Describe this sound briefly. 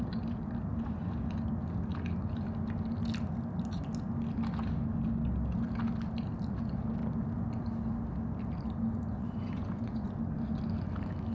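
A person chewing and biting a mouthful of cheesy Alfredo fries, with short clicks now and then. A steady low hum runs underneath.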